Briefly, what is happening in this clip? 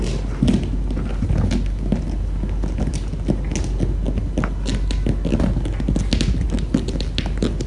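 Kittens' claws scratching and scrabbling at quilted mattress fabric as they climb and play on it, in irregular soft rustles and ticks.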